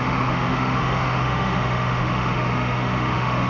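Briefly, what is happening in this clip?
Airboat engine and propeller running steadily at speed, heard from aboard.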